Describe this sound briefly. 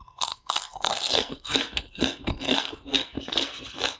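A raw potato being pushed back and forth over a plastic julienne slicer's blades into a glass bowl, in fast, even grating strokes. There are two runs of it.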